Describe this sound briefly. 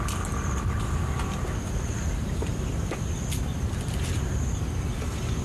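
Insects chirring in a steady high-pitched drone, with scattered short clicks and snaps over a low background rumble.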